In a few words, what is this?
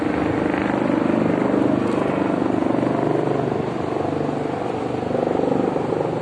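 vehicle engine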